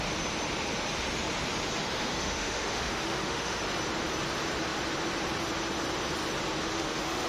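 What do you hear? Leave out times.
TIG welding: a steady, unbroken hiss at an even level, with no crackle or popping.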